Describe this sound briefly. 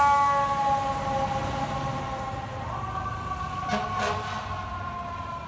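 Fire engine's siren sounding as a steady wail that slowly winds down in pitch, over the truck's engine rumble.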